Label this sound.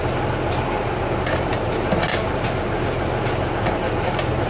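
spanner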